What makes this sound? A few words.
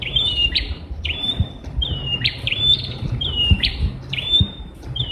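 songbird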